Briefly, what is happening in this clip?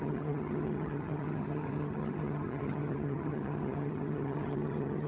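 Steady, deep drone of a jet airliner in flight, heard inside the passenger cabin: engine noise and rushing air.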